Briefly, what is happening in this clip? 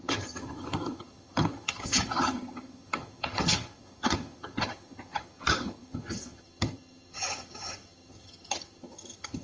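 Plastic pry picks working around the edge of an iFLYTEK AINOTE Air 2 e-ink tablet's glued screen: scattered clicks, scrapes and crackles of adhesive letting go, with a few sharper snaps, as the screen is prised off the back housing.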